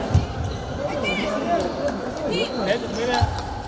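Table-tennis balls knocking, two sharp hits about three seconds apart, over steady chatter of voices in a sports hall, with a couple of brief shoe squeaks on the wooden floor.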